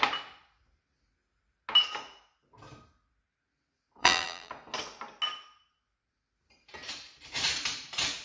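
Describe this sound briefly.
Drinking glasses set down and clinked against each other on a worktop, in separate bursts of knocks, some ringing briefly.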